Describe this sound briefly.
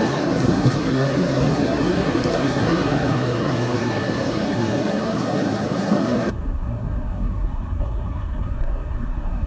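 Road and engine noise of a car driving at highway speed, heard from inside the cabin through a dashcam microphone.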